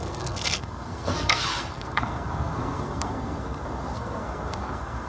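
Light scrapes and a few faint clicks of small metal parts being handled during oil pump disassembly, over a steady low hum.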